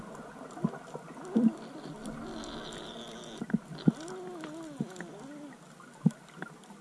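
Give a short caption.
Scuba diver breathing through a regulator underwater.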